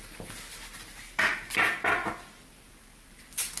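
Oracle card decks being handled and set down on the table: three sharp knocks about a second and a half to two seconds in, and a fainter one near the end.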